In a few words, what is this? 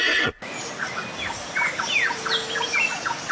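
animals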